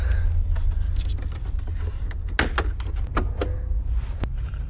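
Plastic trim-panel clips snapping loose as a dash bezel is pried off by hand: a sharp snap at the start, a few smaller clicks about two and a half seconds in, and the loudest snap near the end, over a steady low hum.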